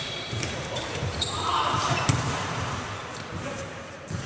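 Live basketball play in a large echoing sports hall: the ball bouncing on the wooden court with sharp knocks, sneakers squeaking briefly, and players' voices calling out.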